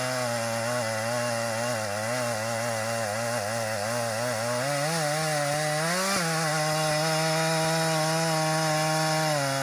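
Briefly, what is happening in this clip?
Husqvarna 394XP two-stroke chainsaw cutting through a thick klumpit log, the engine held under load with its pitch sagging and recovering as the bar bites.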